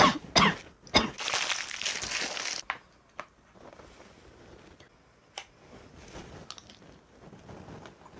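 Eating sounds: a few sharp knocks, then a loud rustle lasting about a second and a half near the start. After it come occasional light clicks of a fork against a takeout bowl and soft chewing.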